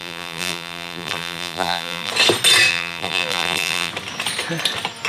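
Metal clinks and knocks as a rolled awning is lifted onto a trailer's roof rack and slid through its metal mounting brackets, loudest about two and a half seconds in.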